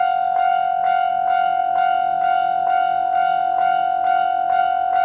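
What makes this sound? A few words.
level crossing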